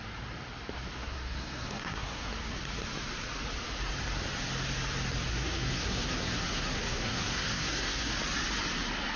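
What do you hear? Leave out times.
Road traffic on a rain-wet street.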